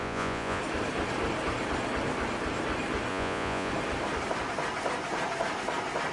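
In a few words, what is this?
power hammer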